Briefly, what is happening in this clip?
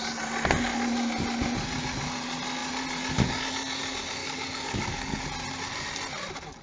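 The rappelling LEGO Technic vehicle's two LEGO XL motors whine steadily as they work the cotton belt.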